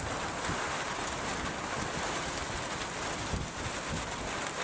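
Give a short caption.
Rain pouring down in a thunderstorm.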